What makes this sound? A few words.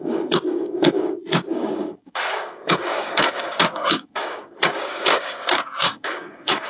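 magnet balls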